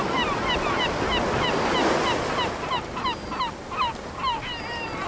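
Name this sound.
gulls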